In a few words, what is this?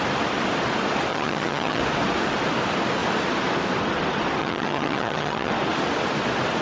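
rushing noise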